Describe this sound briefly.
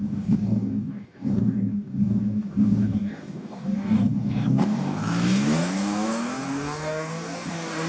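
Ford F-150 pickup doing a burnout.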